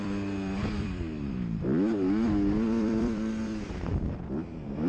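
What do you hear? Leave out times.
Motocross bike engine under hard riding, its note repeatedly climbing as the throttle is opened and dropping as it is closed or shifted, over a steady rush of wind and track noise.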